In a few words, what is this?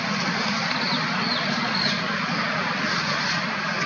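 outdoor ambience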